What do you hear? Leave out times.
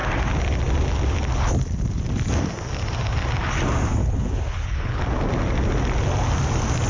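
Wind buffeting the camera's microphone during a parachute descent under an open canopy: a loud, steady rumbling roar that eases for a moment several times.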